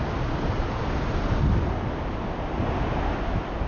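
Steady roar of rushing water from Takakkaw Falls and the glacial river below it, with wind gusting on the microphone about one and a half seconds in.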